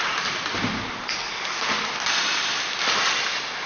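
Inline roller hockey play: a steady rolling hiss of skate wheels on the rink floor, broken by several sharp clacks of sticks hitting the puck and the floor.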